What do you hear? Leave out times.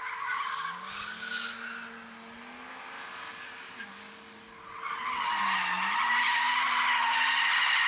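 BMW E36 328's straight-six engine revving hard, its pitch falling and climbing again several times, while the rear tyres squeal loudly through long drifts. The squeal comes in four long stretches with brief lulls between them.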